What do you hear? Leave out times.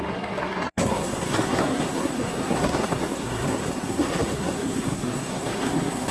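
Sikorsky CH-53E Super Stallion heavy-lift helicopter hovering low overhead: steady, loud rush of rotor wash and turbine engines, with a thin high turbine whine on top.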